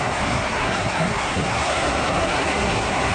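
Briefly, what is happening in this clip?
PKP EN57 electric multiple unit approaching along the track, its running noise rising steadily as it draws near.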